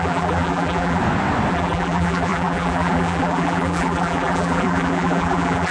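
Steady noise of distant road traffic, an even wash with no single vehicle standing out.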